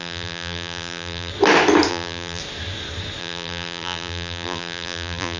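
A short clatter of metal parts being handled, about one and a half seconds in, followed later by a few faint clicks.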